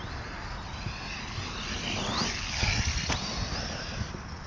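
Wind rumbling on the microphone. Over it, a thin whine rises and falls in the middle: the electric motor of a Reely Raptor 6S RC buggy accelerating and letting off.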